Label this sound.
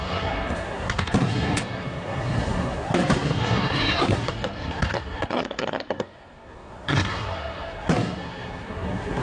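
fireworks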